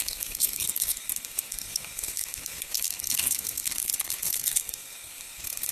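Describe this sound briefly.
Shop cleanup.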